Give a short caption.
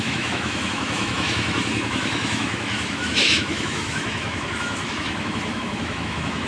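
A flock of domestic pigeons feeding on grain, cooing, with scattered sharp clicks and a few short chirps.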